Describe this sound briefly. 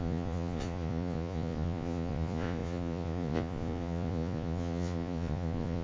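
A steady machine hum of kitchen equipment, with occasional light clicks and taps of utensils and dishes.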